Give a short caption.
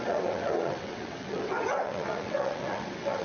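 Shelter dogs barking and yipping in their kennels, many calls overlapping into a continuous din over a steady low hum.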